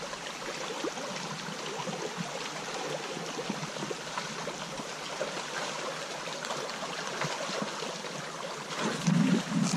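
Water rushing and splashing steadily over a river fish weir, with a constant crackle of small splashes. Near the end a louder low rumble comes in briefly.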